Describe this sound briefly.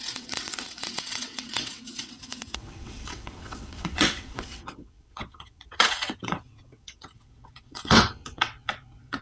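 A plastic pry pick working along the seam of a Samsung Galaxy A16 5G's plastic back cover, with soft crackling and scraping as the heat-softened adhesive beneath gives way.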